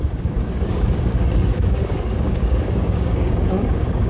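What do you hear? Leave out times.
Mitsubishi Pajero Full 4x4 driving along, a steady engine and road rumble.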